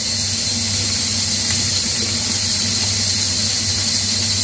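Broccoli florets sizzling in a heavy grill pan on high heat: a steady hiss, with a low steady hum underneath.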